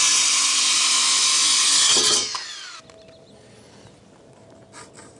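Cordless circular saw cutting through a wooden 2x4. The cut ends a little over two seconds in, and the blade then spins down with a falling whine.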